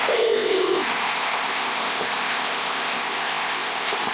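Steady rushing noise like running water. Near the start there is a short voice-like tone that falls in pitch.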